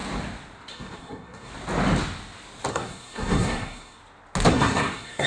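BMX bike riding wooden plywood ramps: the tyres rumble across the ramp surface in several swelling passes, then heavy hits on the wood about four and a half and five and a half seconds in, the second with a brief squeak.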